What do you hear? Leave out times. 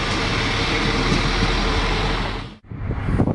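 Alstom Coradia LINT 41 diesel railcar pulling out.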